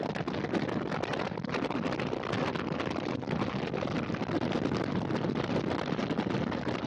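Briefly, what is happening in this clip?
Wind rushing steadily over the microphone of a camera mounted on a motorcycle riding at road speed, with the bike and tyre noise running underneath.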